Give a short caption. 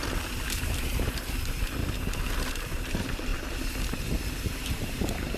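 Mountain bike rolling fast along a dirt singletrack: wind buffeting the camera microphone over tyre noise on dirt and the bike rattling over bumps.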